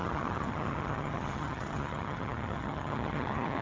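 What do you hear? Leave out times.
Road traffic: cars passing one after another, the tyre and engine noise swelling and fading several times.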